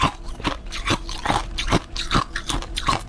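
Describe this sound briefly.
Clear ice cubes being bitten and chewed, a fast, continuous run of sharp crunches, picked up close by a clip-on microphone at the throat.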